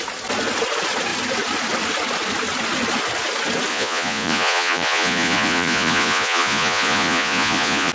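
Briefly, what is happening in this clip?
Water splashing and trickling from small fountain jets into a pool.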